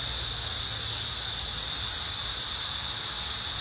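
Steady, high-pitched chorus of insects that runs on without a break, with a faint low rumble underneath.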